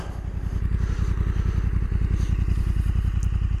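Honda NT1100's parallel-twin engine, the Africa Twin unit, idling steadily at standstill with an even pulsing exhaust beat.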